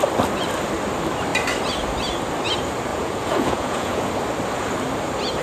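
Pool water lapping and sloshing at the surface around the camera, with a few short bird chirps and a couple of small splashy clicks near the start.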